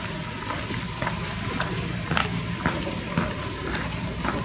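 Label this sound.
footsteps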